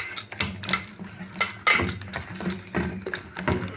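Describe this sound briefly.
Hand kneading and squeezing a wet flour-and-milk batter in a stainless steel bowl.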